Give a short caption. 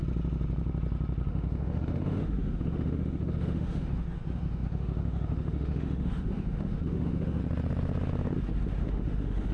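Triumph Speed Twin 1200's parallel-twin engine running under way, steady for most of the stretch.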